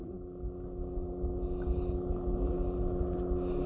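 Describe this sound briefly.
An engine running steadily at an even speed, a low hum of several unchanging tones.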